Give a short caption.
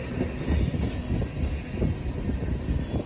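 Ethanol tank cars of a freight train rolling past at close range: a steady rumble of steel wheels on rail.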